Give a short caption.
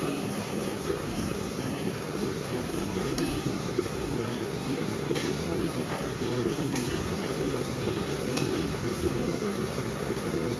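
A maxi-roll toilet paper and kitchen towel production line running: a steady machinery drone.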